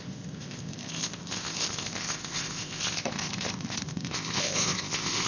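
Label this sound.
plastic bag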